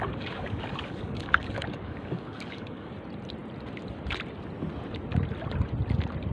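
Wooden paddle strokes pulling a small outrigger canoe through the water, with water sloshing along the hull and a couple of short sharp knocks. A low rumble of wind on the microphone runs underneath.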